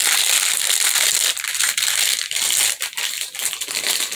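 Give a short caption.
Clear plastic bag crinkling continuously as it is handled and opened.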